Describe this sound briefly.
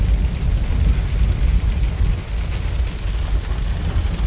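Steady low road rumble and wind buffeting inside a moving car's cabin as it drives a dirt road.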